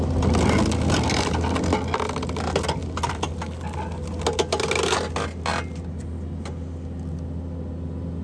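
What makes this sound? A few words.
log splitter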